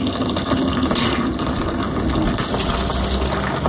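Hot water pouring in a steady stream into the inner pot of an electric pressure cooker that holds soaked beans.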